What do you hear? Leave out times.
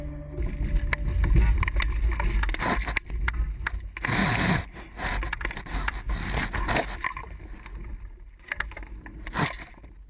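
Irregular knocks, thumps and rattles from a RS Q'ba sailing dinghy's hull and fittings as a sailor moves about the boat and handles it in the shallows, with water sloshing against the hull.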